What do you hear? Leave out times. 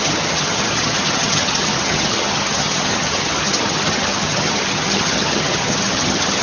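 Steady rain: an even hiss, brightest in the high range, with a few sharper drop ticks now and then.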